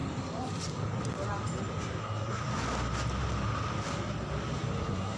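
Steady rumble of motor vehicles with faint voices in the background, and a few light clicks.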